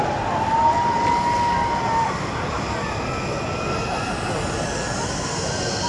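Zip-wire trolley pulleys running along a steel cable: a steady whine that rises slightly in pitch and stops about two seconds in, over a constant rush of background noise. A fainter, higher whine falls in pitch near the end.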